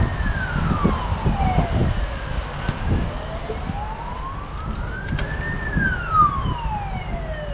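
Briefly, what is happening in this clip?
A siren wailing.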